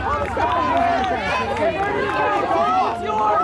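Several people talking at once close by, overlapping conversation with no single voice clear.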